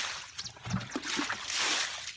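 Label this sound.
water splashing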